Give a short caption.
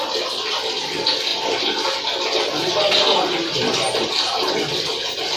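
Water running and splashing in a tiled shower stall as it is being cleaned, a steady rushing with small irregular changes.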